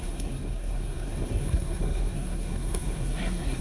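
A 2019 Ford Flex's power sunroof sliding back, a steady low hum heard from inside the cabin.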